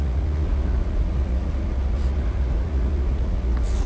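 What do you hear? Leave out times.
A steady low hum.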